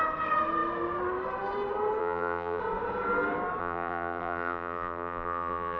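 Formula 1 cars' 2.4-litre V8 engines heard from afar as they run around the circuit: a high whine that slides up and down in pitch as they accelerate and change gear, with a sharp drop in pitch about two-thirds of the way through.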